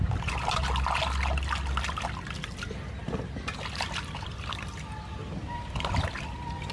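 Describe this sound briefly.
Hands swishing slices of green papaya around in a steel bowl of water, with irregular splashing and trickling.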